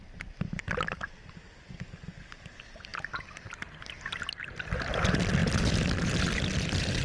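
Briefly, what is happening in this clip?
Stream water rushing over rock close to the microphone, steady with scattered clicks and knocks.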